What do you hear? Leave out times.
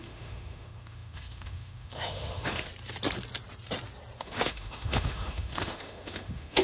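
Handling noises from work on an air-conditioner condenser's wiring and meter leads: scattered clicks and rattles.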